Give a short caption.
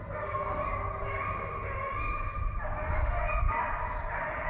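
A pack of deer hounds baying on a trail, several dogs' long drawn-out cries overlapping without a break.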